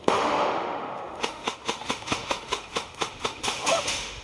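Airsoft gun firing a quick string of single shots, about five a second, sharp clicking pops. Before the string, a sudden loud noise that fades over about a second.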